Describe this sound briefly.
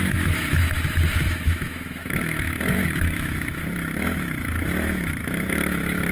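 ATV (quad) engine running under way over a snowy track, its pitch climbing and falling as the rider speeds up and eases off.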